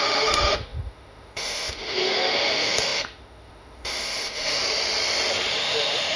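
Retekess TR102 pocket radio's speaker on medium-wave AM giving out static with faint station signals, cutting out briefly twice as the receiver is stepped from one frequency to the next.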